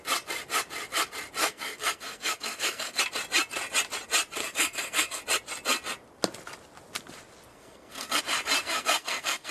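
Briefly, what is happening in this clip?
Hand saw cutting a dead branch for firewood in quick, even back-and-forth strokes.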